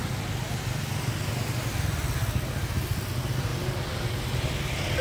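Steady low rumble of motorbike traffic passing on the street.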